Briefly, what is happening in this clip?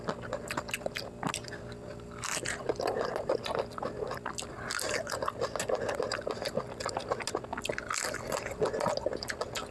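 Close-miked crunching and chewing of pani puri (golgappa): crisp fried puri shells cracking between the teeth in sharp, irregular bites.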